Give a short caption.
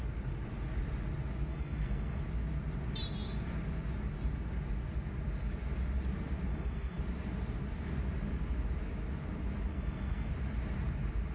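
Steady road noise inside a moving car's cabin: a low rumble of tyres on asphalt and the engine, with a few faint ticks.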